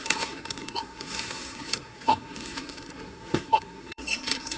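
Self-checkout barcode scanner giving three short beeps as items are scanned, over the clatter and rustle of items being handled and bagged.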